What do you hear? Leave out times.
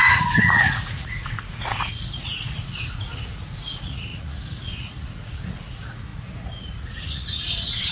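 Bird calls.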